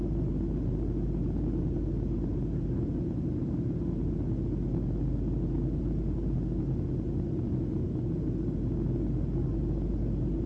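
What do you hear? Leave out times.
Steady cabin noise aboard a Boeing 737-700 in flight: a constant low rumble of its CFM56-7B engines and the rushing air, heard from a passenger seat.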